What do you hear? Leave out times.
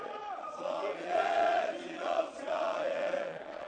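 A large crowd of football supporters chanting together in a stadium.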